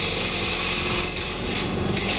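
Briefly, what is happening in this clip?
Battery-electric woodchipper chipping leafy branches: a continuous grinding of wood being pulled in and cut.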